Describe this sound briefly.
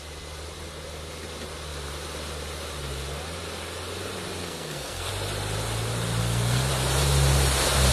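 Off-road 4x4's engine revving up and down as it pushes through deep mud past close by, its tyres churning the mud.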